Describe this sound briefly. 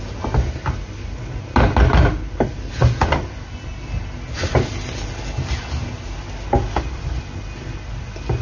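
Wooden spatula turning cooked rice in a large aluminium pot, knocking and scraping against the pot's sides and rim in irregular sharp clicks, a few of them coming in quick pairs.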